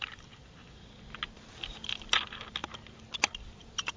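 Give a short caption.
Metal hardware clinking and clicking in scattered, irregular taps as a nut and bolt are fitted through a wooden tool handle and worked with a small wrench.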